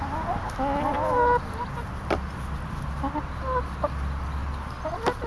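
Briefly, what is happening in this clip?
Domestic hens clucking.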